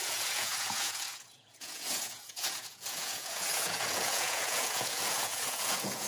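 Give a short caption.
Aluminium foil and baking paper crackling and tearing as they are pulled off whole roasted beef ribs, a dense crinkling with sharp rips.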